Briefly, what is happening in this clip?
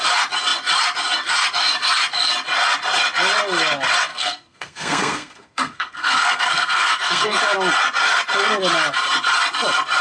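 Hand-held abrasive block scrubbed in rapid back-and-forth strokes across a ceramic kiln shelf, rasping the fired-on crust off its surface.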